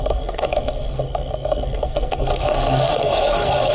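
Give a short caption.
Electric off-road board riding over a dirt track: the drive motor runs steadily under a constant rattle and clatter from the frame and drive as it goes over bumps.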